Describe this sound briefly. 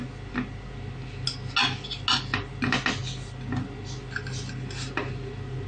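Kitchen knife cutting the crusts off slices of white bread on a plate: a handful of sharp, irregularly spaced clicks and taps as the blade meets the plate.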